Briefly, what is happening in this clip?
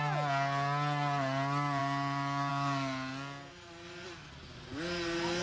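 Mini dirt bike engines revving hard.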